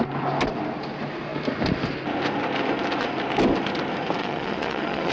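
Night street sound: a steady hiss with a few light knocks and one loud thump about three and a half seconds in.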